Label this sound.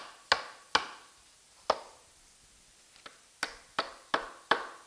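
mallet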